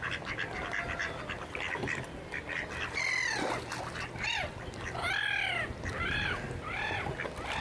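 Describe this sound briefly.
Waterbirds calling.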